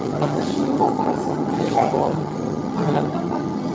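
Steady rumbling room noise of a club hall with a few brief, indistinct voices about one and two seconds in.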